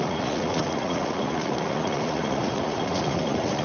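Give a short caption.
Steady city traffic noise, a continuous rumble and hiss.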